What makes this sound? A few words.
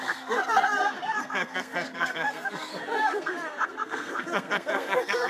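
laughter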